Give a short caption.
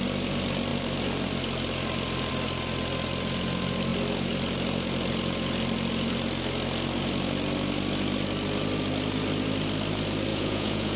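Massey Ferguson tractor's diesel engine running steadily at working speed, with the chaff cutter it drives running along with it.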